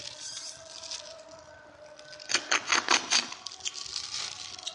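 A quick run of crisp crinkles from a plastic bag of rice porridge being handled, about halfway through, over a faint steady hum.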